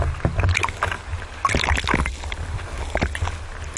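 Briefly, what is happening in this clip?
Sea water sloshing and splashing around a speargun-mounted action camera riding at the surface, in irregular splashes over a low rumble.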